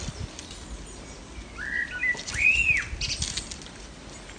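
A small bird calls briefly about one and a half seconds in: a short warble followed by one arched whistle that rises and falls, with a few faint high chirps around it.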